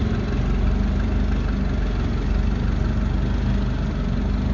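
Nissan forklift's propane-fuelled engine running steadily at low revs as the truck creeps along.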